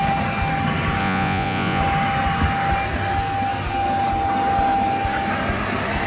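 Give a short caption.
Beldray corded bagless vacuum cleaner running with a steady motor whine and suction noise that rises and falls a little as the nozzle moves over the floor.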